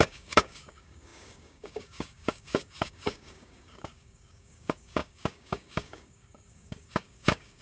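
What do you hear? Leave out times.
Stub output shaft being tapped gently into a GM 4T40E/4T45E transaxle, sharp light knocks in four runs of quick taps with short pauses between, driving the shaft in until it seats on its detent.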